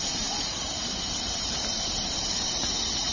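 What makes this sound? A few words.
insects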